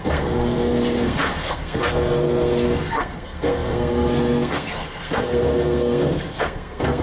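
Old top-loading washing machine washing a duvet. The motor's whine runs for about a second, stops, and starts again roughly every second and a half as the wash action turns one way and then the other. Water sloshes and swishes between the strokes.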